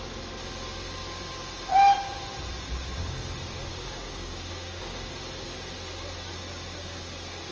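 A steam locomotive's whistle gives one short, loud toot about two seconds in, over a steady low rumble and hiss.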